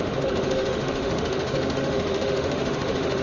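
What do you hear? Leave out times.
Helicopter in flight, its engine and rotor running at a steady drone heard from inside the cabin.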